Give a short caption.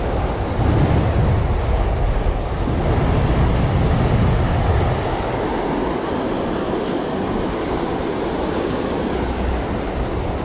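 Wind buffeting the microphone over a steady wash of ocean surf.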